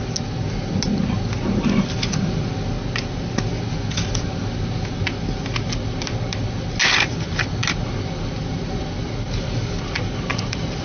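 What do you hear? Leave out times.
LEGO plastic pieces being handled and pressed together: scattered sharp clicks and light rattles.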